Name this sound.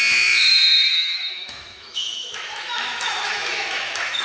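scoreboard horn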